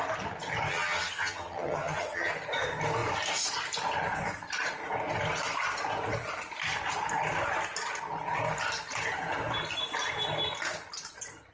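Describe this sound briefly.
Tap water runs faintly into a plastic basin.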